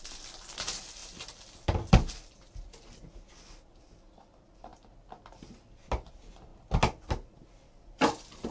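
A trading card box being opened and handled on a table: packaging rustling at first, then several sharp knocks and taps, the loudest about one and a half seconds in.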